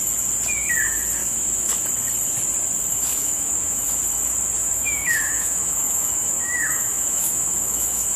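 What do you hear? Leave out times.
Steady high-pitched chorus of insects.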